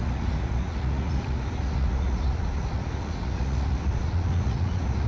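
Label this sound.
background hum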